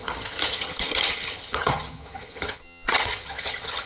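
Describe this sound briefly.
Foil trading-card pack wrappers being torn open and crinkled, with cards shuffled and handled, in crackly bursts with sharp clicks.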